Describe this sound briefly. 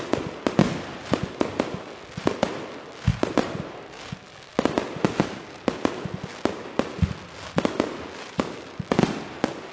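Aerial fireworks shells bursting in quick succession.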